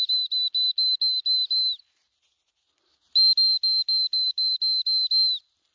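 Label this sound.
dog whistle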